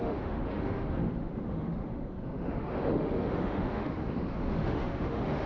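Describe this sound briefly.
Wind from a paraglider's flight buffeting the camera's microphone.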